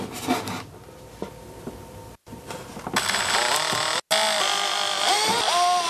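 A few handling knocks and clicks, then an electric drill/driver running in spells, its motor whine stepping and gliding in pitch as the speed changes.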